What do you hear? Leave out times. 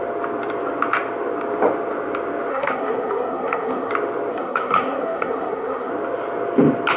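Typing on a computer keyboard: scattered key clicks.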